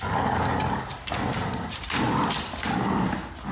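Great Danes growling in play over a rope toy in a tug of war, a run of short growls one after another, with claws clicking and scrabbling on a tile floor.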